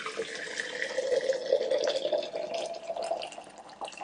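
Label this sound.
pouring water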